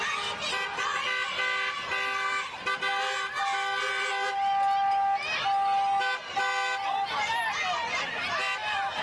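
Vehicle horns honking over and over in long and short blasts, several overlapping, with people cheering and shouting.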